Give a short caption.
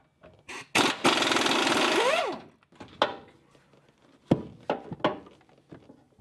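Impact wrench hammering on the control arm bolts in a series of bursts, with two longer runs, the last winding down with a falling whine.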